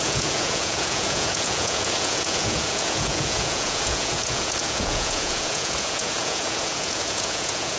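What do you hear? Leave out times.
Steady rain falling, with scattered sharp drop clicks.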